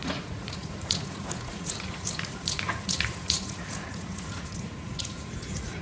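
A cat being spun around on a hardwood floor: quick, irregular swishes and squeaks of its fur and body sliding over the wood, which die away near the end.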